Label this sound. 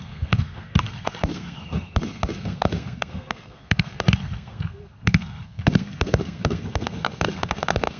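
fireworks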